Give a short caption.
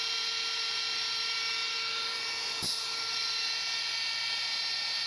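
Electric die grinder with a V-groove router bit running at speed and cutting into a spinning wooden blank on a lathe. It gives a steady high-pitched whine over a hiss of cutting.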